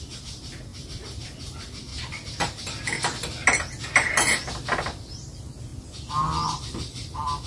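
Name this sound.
spoon in mug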